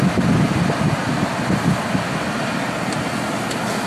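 Wind buffeting the microphone in irregular low rumbling gusts over a steady hiss, strongest in the first two seconds and easing after.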